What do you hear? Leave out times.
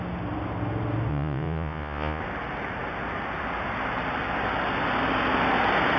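Car engine running and pulling away, growing louder as the car comes closer.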